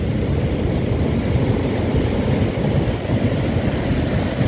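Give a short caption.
Heavy storm surf from a cyclone-driven sea breaking and washing over foam, with strong wind buffeting the microphone.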